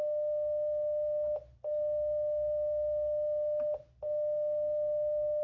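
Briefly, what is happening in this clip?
CW sidetone from an FX-4CR QRP transceiver keyed down with a straight key: a steady mid-pitched beep while the radio transmits a tuning carrier into a ZM-2 Z-match tuner in tune mode.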